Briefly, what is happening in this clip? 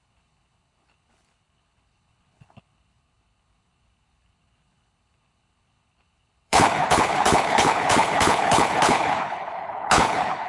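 Jimenez Arms JA 9mm semi-automatic pistol firing.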